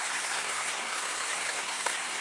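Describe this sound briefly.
Shallow running water trickling and splashing steadily, an even rush with no let-up.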